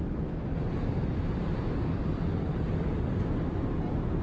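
Steady wind noise on the microphone on the open deck of the car ferry Shin Ishikari, mixed with a low rumble from the ship under way.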